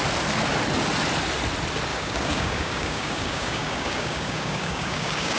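Shallow sea water washing and lapping at the shore, with wind rumbling on the microphone. A wash swells louder about five and a half seconds in.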